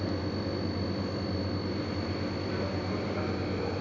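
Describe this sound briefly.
Steady low rumble and hum with a thin, constant high whine above it.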